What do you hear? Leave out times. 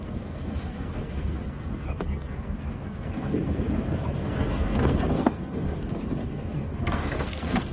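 Steady low rumble of wind and a boat on open water.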